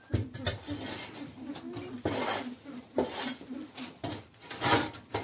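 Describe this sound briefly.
Metal shovel blade scraping across a shed floor to clear litter, in repeated irregular strokes.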